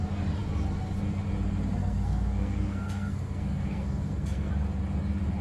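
Samsung ecobubble 8 kg front-loading washing machine in its cotton wash cycle: the drum motor runs with a steady low hum as the drum turns the sudsy load.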